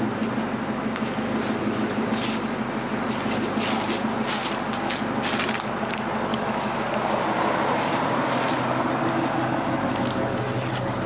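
A 2002 Mustang GT's 4.6-litre V8 idling steadily through an off-road X-pipe with no catalytic converters and Flowmaster original 40 mufflers. There is a series of sharp clicks and knocks in the first half.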